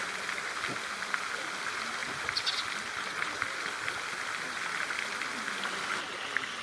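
Steady rushing noise of flowing water, with short high ticks scattered through it.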